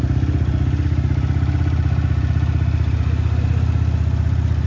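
Cross X CX250R dirt bike engine idling steadily, with an even, rapid pulse and no revving.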